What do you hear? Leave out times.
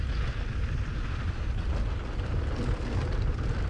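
Wind buffeting the microphone during a fast mountain-bike descent, with the tyres crunching over loose dirt and rock and the bike rattling over bumps on a rough, rocky trail.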